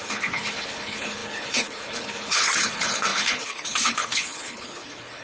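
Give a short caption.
Small brass burner caps and a stainless steel cover plate clicking and clinking as they are fitted onto a nine-jet gas burner head.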